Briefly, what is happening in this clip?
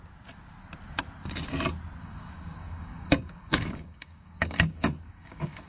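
Hammer striking a steel punch to drive a pin out of a roller chain link.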